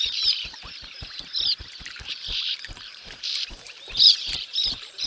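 Sand martins twittering at their burrow colony: a busy, unbroken stream of short, high chirps from several birds at once.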